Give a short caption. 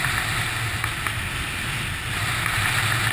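Alpine skis sliding and scraping over groomed snow on a downhill run: a steady hiss that grows louder in stretches, over a low rumble.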